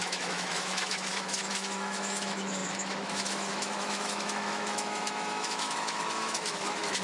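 Rally car engine held at steady high revs, heard inside the cabin, with gravel and stones clattering against the underbody on a loose gravel stage. The engine note dips briefly near the end.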